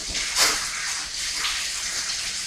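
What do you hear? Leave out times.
Liquid squirted from a squeeze bottle, hissing and splashing over a snake's wound and running across a stainless-steel table: the wound being washed out.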